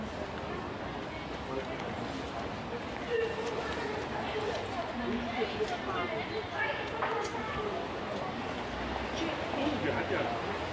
Soldiner Straße 14, Berlin - A Sunday afternoon at the cornershop.
[I used the Hi-MD-recorder Sony MZ-NH900 with external microphone Beyerdynamic MCE 82]
Soldiner Straße 14, Berlin - Ein Sonntagnachmittag vor dem Späti.
[Aufgenommen mit Hi-MD-recorder Sony MZ-NH900 und externem Mikrophon Beyerdynamic MCE 82]